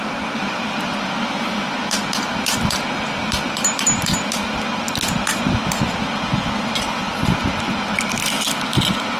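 Knife blade tapping the shell of a boiled chicken egg, a dozen or so sharp clicks. Near the end comes the softer crackle of the cracked shell being peeled by hand.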